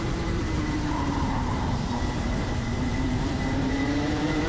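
Rotax Max 125cc two-stroke kart engine heard onboard, its pitch falling as the kart slows for a corner and then rising again about halfway through as it accelerates out.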